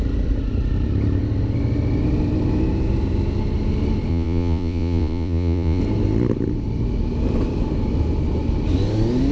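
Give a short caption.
Adventure motorcycle engine running under way over a heavy low rumble.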